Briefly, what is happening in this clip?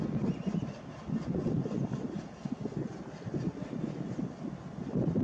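WAP-7 electric locomotive hauling a passenger train on approach: wheels rumbling and clacking over the rails.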